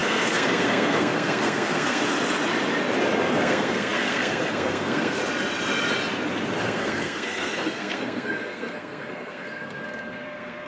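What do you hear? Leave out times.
Double-stack intermodal container cars rolling past at speed: a steady noise of wheels on rail with thin, high squeals from the wheels.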